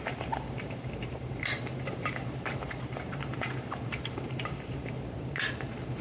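British shorthair munchkin cat eating, heard as faint, irregular clicks and crunches of chewing, with two sharper ones about one and five seconds in.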